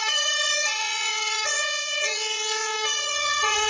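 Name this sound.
fire engine siren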